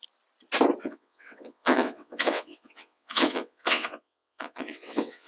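Handling clatter from the chainsaw and its fuel and bar-oil containers: a string of about eight short knocks and scrapes, irregularly spaced.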